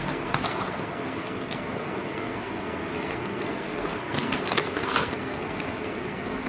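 Cats chewing and crunching food: faint crackly crunches in short bursts, about half a second in and again, louder, around four and a half seconds in, over quiet room hiss.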